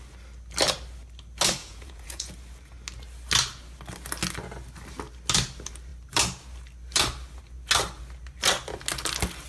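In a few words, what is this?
slime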